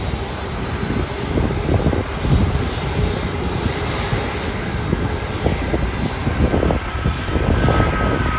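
Jet airliner's engines heard as it flies low on final approach and descends toward the runway: a steady jet noise.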